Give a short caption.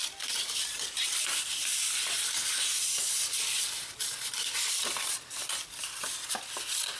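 Bone folder rubbing along the creases of scored designer paper, burnishing the folds, with sharp paper crackles as the sheet is creased and handled.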